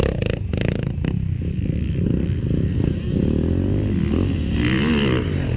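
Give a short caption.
Dirt bike engine running under way.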